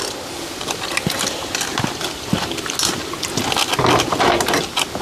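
Clams crackling on a charcoal grill, with scattered sharp clicks of scissors and shells as clam meat is cut on the grill grate.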